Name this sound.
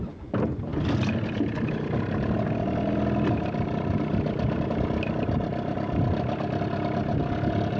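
outboard motor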